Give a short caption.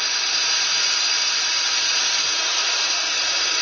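Cordless drill boring a hole through aluminum.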